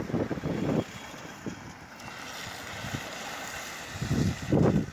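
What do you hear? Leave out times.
Wind buffeting the microphone in gusts, with the hiss of a car's tyres on the wet road as it passes close by.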